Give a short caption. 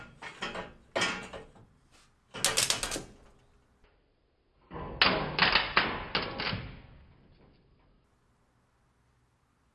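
Hand tools clanking and clicking on metal as a wrench and socket are worked on header bolts of a Chevy 350 small-block.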